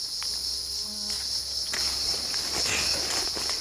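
Steady high-pitched chorus of insects, with a few faint ticks and one sharp snap about three seconds in.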